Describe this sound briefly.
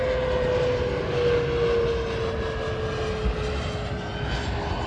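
Business jets on landing approach passing low overhead, two in turn: a jet engine whine that slides steadily down in pitch as each one goes by, over a rushing noise that swells as the jet comes closest.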